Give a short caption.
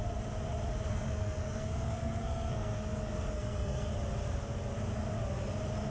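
Brushless motors and propellers of a 250 mm FPV freestyle quadcopter (EMAX RSII 2206 2700KV motors) whining as it flies, heard on the onboard camera over heavy wind rumble. The pitch wavers with throttle.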